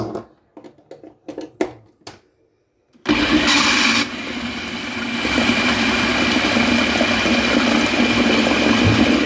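Electric food processor motor running for about six seconds, chopping peeled tomatoes coarsely. It starts about three seconds in, after a few light knocks of the lid and pusher being handled, and is loudest in its first second, then dips and builds back up.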